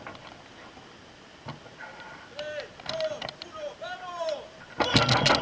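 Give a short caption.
Scattered metallic knocks and clanks.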